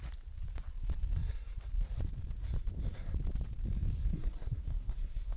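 Wind buffeting the camera microphone in a loud, uneven low rumble, mixed with scattered knocks and footsteps as the camera is carried while walking over wet ground.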